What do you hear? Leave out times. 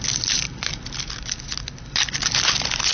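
Silver foil trading-card pack being crinkled and torn open by hand.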